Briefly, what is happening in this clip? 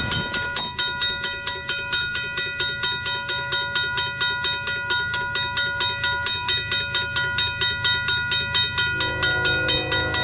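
Level-crossing bell dinging rapidly and steadily, while an approaching locomotive's multi-note air horn sounds the grade-crossing signal: two long blasts, a short one.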